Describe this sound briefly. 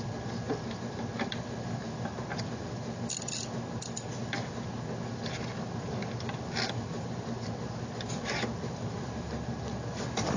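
Irregular metal clinks and knocks of a click-type torque wrench being handled and clamped into a bench vise, over a steady low hum.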